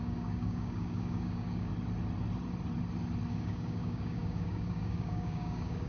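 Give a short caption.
Hidromek HMK230 crawler excavator working.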